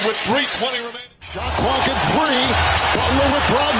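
Basketball TV broadcast audio: a commentator talking over arena crowd noise, with a brief dropout to silence about a second in.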